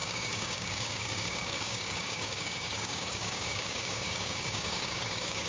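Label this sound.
dragster engine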